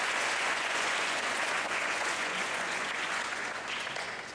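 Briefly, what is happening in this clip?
Audience applauding.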